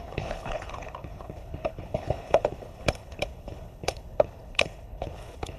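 Paintball markers firing: irregular sharp pops, a few every second, some much louder than others.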